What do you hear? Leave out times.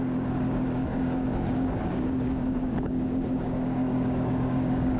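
Sea-Doo personal watercraft engine running steadily under way, holding an even pitch throughout.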